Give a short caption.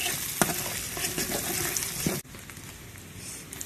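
Sliced onions sizzling in hot oil in an iron karahi, a metal spatula scraping and clicking against the pan as they are stirred.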